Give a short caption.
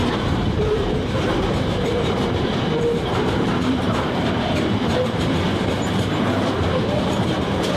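Container wagons of a freight train rolling past close by: a steady rumble of wheels on rail with rapid clicking over rail joints and a few brief faint squeaks.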